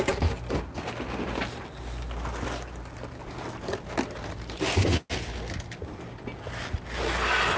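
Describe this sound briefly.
Paper and corrugated-cardboard packing rustling and crinkling as a wrapped item is handled and unwrapped.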